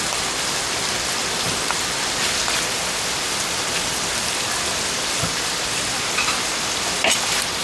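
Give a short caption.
Pork parts sizzling on a large iron griddle.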